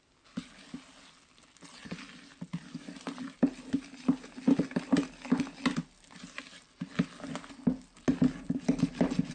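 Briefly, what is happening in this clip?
A spoon stirring thick chocolate cake batter briskly in a plastic mixing bowl.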